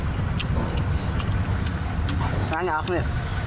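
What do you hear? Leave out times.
Close-up eating sounds of two people chewing bamboo shoots with chilli sauce: scattered small clicks and mouth noises over a steady low rumble.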